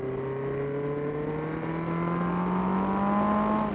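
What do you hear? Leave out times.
Suzuki GSX-R sport bike's inline-four engine under way, with wind and road rush.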